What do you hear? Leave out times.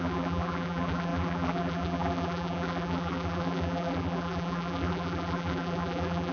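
Tractor diesel engine running steadily under load as it pulls through a wet field, a constant low drone with no change in pitch.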